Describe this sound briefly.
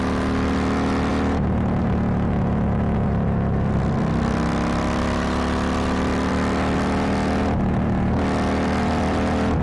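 Harley-Davidson Iron 1200 Sportster's air-cooled V-twin running through a Cobra El Diablo 2-into-1 exhaust at highway cruising speed, with wind and road noise.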